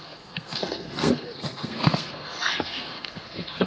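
Irregular soft knocks and rustles, as of a webcam being handled and moved about.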